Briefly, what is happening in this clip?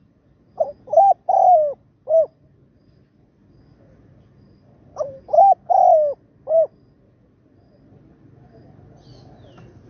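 Caged decoy spotted dove cooing.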